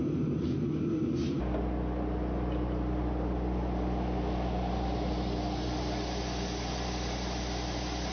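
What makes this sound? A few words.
belt grinder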